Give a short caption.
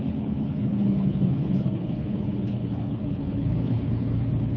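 Bus engine hum and road noise while the bus is driving.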